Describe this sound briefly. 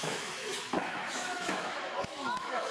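Indistinct voices of people in a large echoing hall, mixed with the whir of a radio-controlled monster truck and occasional knocks as it drives over the ramps.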